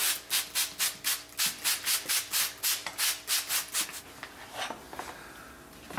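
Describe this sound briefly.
Glass slicker rubbed back and forth over a leather holster panel, a rasping stroke with each pass.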